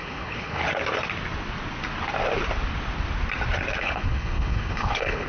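A metal shovel blade striking and scraping into stony soil, about five strokes a second or so apart, clattering against stones.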